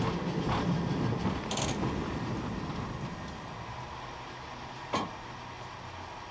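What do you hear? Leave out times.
San Francisco cable car rolling along its track: a steady, loud rumble and rattle of steel wheels and running gear on the rails.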